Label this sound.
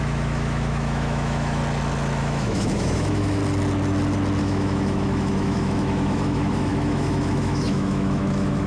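lawn mower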